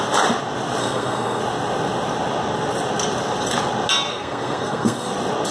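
Two cat litter scoops, one green plastic and one black, raking and sifting through granular litter in a plastic litter box. It is a steady gritty rustle, broken by a few sharp knocks of the scoops against the box: two near the start, one about three and a half seconds in and one about four and a half seconds in.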